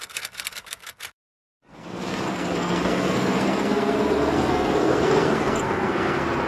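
A quick, even run of typewriter-style clicks, about seven a second, lasting a second and a half. A short silence follows, then street traffic fades in and holds: cars driving past with a steady engine hum.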